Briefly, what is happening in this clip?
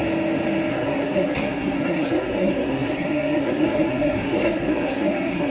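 Steady hum of bakehouse machinery, made of several constant tones, with scattered soft knocks and taps as rye rolls are shaped by hand on a floured bench.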